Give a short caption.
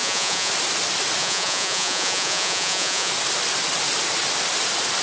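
Steady, unchanging rushing noise with no breaks or separate events, of the kind that running water makes.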